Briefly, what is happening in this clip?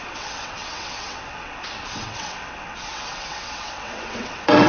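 An aerosol foam cleaner (Scrubbing Bubbles) is sprayed in a few short hissing bursts.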